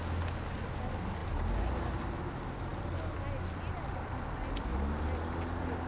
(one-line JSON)
{"title": "Berlin: Vermessungspunkt Maybachufer / Bürknerstraße - Klangvermessung Kreuzkölln ::: 28.01.2013 ::: 16:57", "date": "2013-01-28 16:57:00", "latitude": "52.49", "longitude": "13.43", "altitude": "39", "timezone": "Europe/Berlin"}